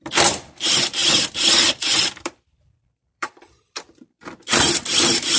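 Cordless driver spinning out 8 mm fasteners, in two runs of three or four short trigger pulses each, the second starting about four and a half seconds in.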